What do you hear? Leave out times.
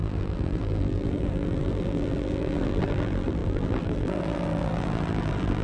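Motorcycle engine running while riding, with wind and road noise.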